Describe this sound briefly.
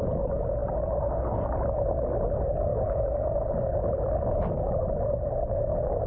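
Underwater sound picked up by a camera held beneath the surface alongside a moving boat.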